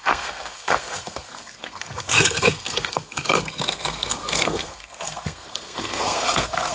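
Footsteps with scuffing and scraping, an irregular run of short knocks and rustles with no steady rhythm.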